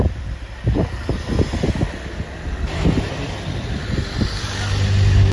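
Car interior noise while driving: a steady low road-and-engine rumble, broken by a run of short, irregular low thuds.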